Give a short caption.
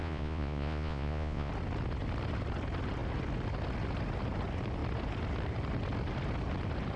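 1967 Triumph Daytona T100R's 500cc parallel-twin engine and exhaust running steadily while the motorcycle is ridden, mixed with wind rushing over the microphone.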